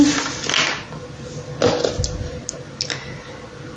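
Small plastic jars and a glass bottle being handled on a table: one sharp click a little under two seconds in, then a few faint ticks.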